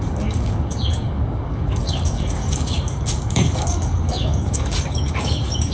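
Outdoor backyard ambience: a steady low rumble with small birds chirping now and then. A single sharp knock a little past halfway stands out as the loudest sound, with a fainter tap about a second later.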